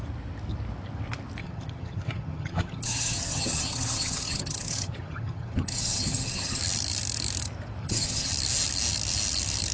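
Spinning reel's ratcheting drag buzzing as a fish pulls line off it in three runs, each one to three seconds long, starting about three seconds in. It is the sign of a fish having taken the live bait and running with it.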